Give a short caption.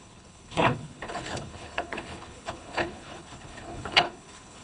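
Brass valve block being unscrewed by hand from a rusty iron body.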